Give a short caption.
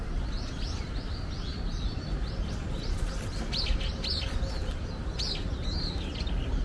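Birds chirping and calling over a steady low outdoor rumble.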